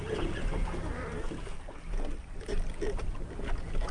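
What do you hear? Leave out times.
Steady wind and water noise around a bass boat while a bass is reeled in and landed.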